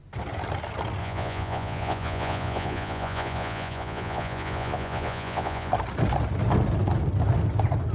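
Horse-drawn carriage on the move: hooves clopping and wheels rattling and crunching, with a low rumble, starting abruptly about half a second in.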